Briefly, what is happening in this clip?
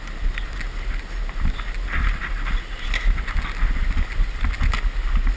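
A rider sliding over packed snow: a steady scraping hiss from the board, with a few sharp knocks.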